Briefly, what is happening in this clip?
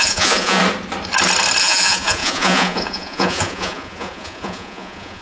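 Hand chain hoist being hauled: load chain rattles through the hoist with a fast ratcheting clatter in three long spells.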